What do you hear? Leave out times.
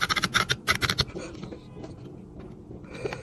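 Seal-carving knife cutting single-stroke lines into a stone seal face: a rapid, gritty scratching in two spells.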